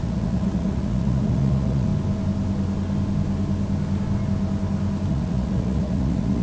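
A steady low hum with a few faint steady tones over it, unchanging throughout.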